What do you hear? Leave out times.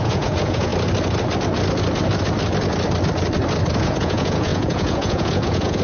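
Nitro-burning supercharged V8 funny car engines running loud, with a dense, rapid crackle of firing pulses over a low rumble.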